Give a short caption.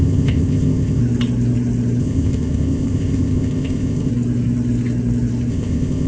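Conch fritter batter shallow-frying in oil in a skillet: a steady sizzle with scattered small pops and crackles, over a steady low hum.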